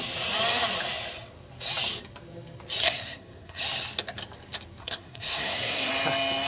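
Small Robotix toy motor whirring in five or so short bursts, starting and stopping, as it works the creature's plastic jaw open and shut on a metal keyring; a few clicks come between the bursts.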